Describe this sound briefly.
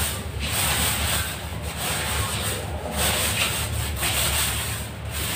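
Paint roller on an extension pole being rolled up and down a wall: a soft, repeated rubbing with each stroke.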